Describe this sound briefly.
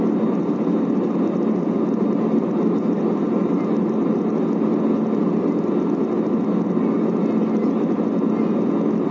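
Steady roar of jet engines and airflow inside the cabin of a Citilink Airbus A320 in flight, an even rushing noise with a constant low hum running through it.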